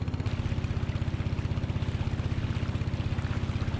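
A small boat's engine running steadily with a fast, even pulse while crossing a river.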